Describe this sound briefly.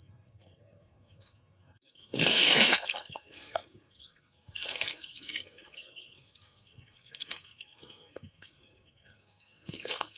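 Steady high-pitched insect drone, such as crickets or cicadas, in rural outdoor ambience.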